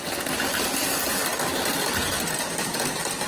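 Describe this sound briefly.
Battery-powered Plarail Advance toy trains running on plastic track.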